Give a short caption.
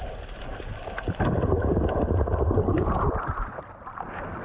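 Muffled underwater rushing and gurgling of seawater as a free-diver swims down to the seabed.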